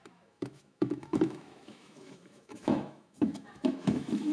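Hard plastic parts of a rice dispenser being handled and fitted together: a string of knocks, taps and clunks, the loudest about three seconds in.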